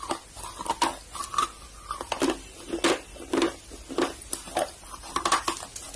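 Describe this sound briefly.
Close-miked ASMR mouth sounds.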